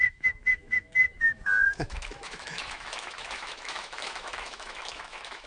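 A single held whistle note lasting about two seconds, dipping at its end, over the first claps of audience applause. The applause then carries on as a light, steady clapping.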